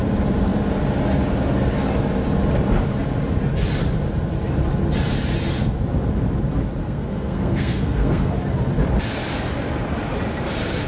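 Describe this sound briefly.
Sóller's vintage electric tram running along its street track, heard on board: a steady low rumble and hum.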